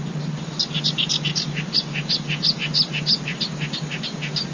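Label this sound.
animal calls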